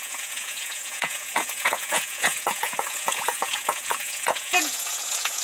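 A metal spoon stirring ground spices and water into a paste in a steel bowl, clinking against the bowl in a quick irregular run over a low steady hiss.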